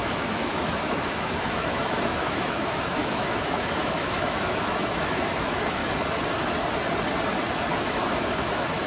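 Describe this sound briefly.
Steady rush of a small waterfall, with the stream tumbling over mossy rock ledges.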